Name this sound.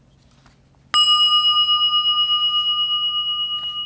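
bell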